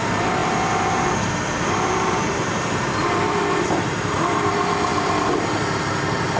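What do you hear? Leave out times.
Hydraulic system of an Altec DC47TR digger derrick running as the boom is retracted and swung, a steady mechanical whine with the truck's engine pulling the pump. The pitch steps up and down as the controls change.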